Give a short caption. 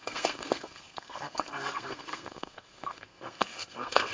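Domestic hens clucking softly in a coop, with scattered small scratching clicks.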